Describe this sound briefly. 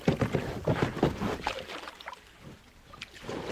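Double-bladed kayak paddle strokes splashing in shallow water, with water sloshing around a sit-on-top kayak's hull, in an irregular rhythm. Wind buffets the microphone now and then.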